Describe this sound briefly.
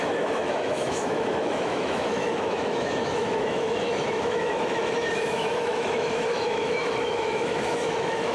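Freight train cars, covered hoppers and black tank cars, rolling steadily past on the rails: a continuous loud rumble with a steady hum from the wheels. Occasional clicks and faint high wheel squeal sound over it.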